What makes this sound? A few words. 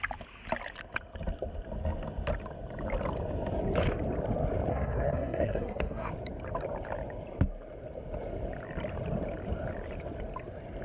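waterfall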